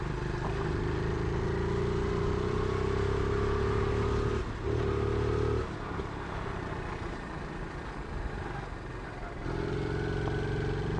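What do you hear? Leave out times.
Single-cylinder 50cc four-stroke engine of a Honda Monkey–replica mini bike, heard from the rider's seat, with the revs climbing slowly under throttle.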